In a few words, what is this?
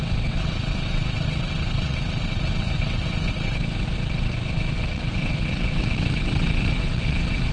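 motorcycle engine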